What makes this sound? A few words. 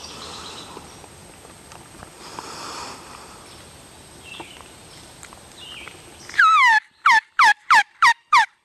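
turkey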